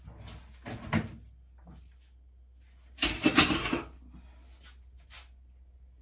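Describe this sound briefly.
A series of knocks and clatters, about seven spread out with pauses between them.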